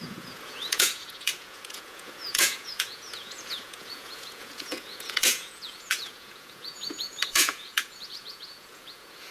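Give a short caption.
Staple gun firing into plastic sheeting over wood.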